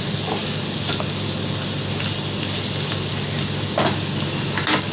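Mutton pieces frying in oil in a kadai, a steady sizzle, with a wooden spatula stirring and knocking against the pan twice near the end.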